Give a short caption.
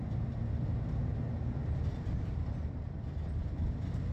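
Scania K230UB city bus under way, heard from inside the rear of the cabin: the rear-mounted five-cylinder diesel engine runs steadily over road and tyre noise, with light interior rattles.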